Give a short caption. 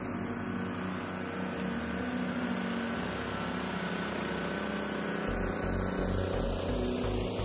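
Small engine of a walk-behind tiller with steel wheels and a ridging plough, running steadily under load as the plough cuts between crop rows.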